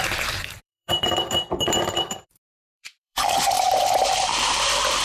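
Grapes crushed with a metal muddler in a glass tumbler, then two bursts of glass and ice clinking. Then grape soda is poured over ice in the glass in a steady two-second stream near the end.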